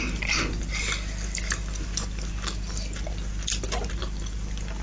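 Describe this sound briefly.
Close-miked mouth sounds of people eating buff momo dumplings and chicken lollipop: chewing, with wet lip-smacks and clicks scattered through, and a few brief hums of the voice. A steady low hum lies under it all.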